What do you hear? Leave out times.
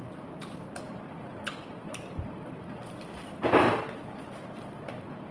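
A person eating roast chicken with their hands, chewing quietly.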